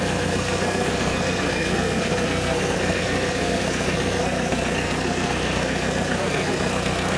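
Volkswagen Golf turbodiesel engine with a mechanical injection pump, out of the car on a test run and fed from a can of diesel, idling steadily.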